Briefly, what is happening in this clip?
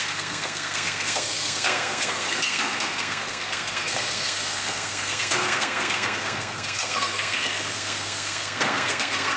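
Automatic assembly machine for caps and inserts running: a steady low hum under a continuous dense rattling and hissing of parts and machinery.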